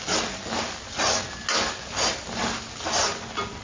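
Slotted metal spatula scraping and stirring a crumbly mix of ghee-roasted gram flour (besan) and milk around a steel kadhai, in short strokes about twice a second. This is the stage where milk is worked in a spoonful at a time to make the mixture grainy.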